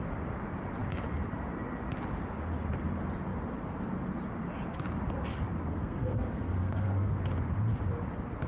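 Steady open-air background noise with a handful of sharp, short clicks or knocks at irregular intervals.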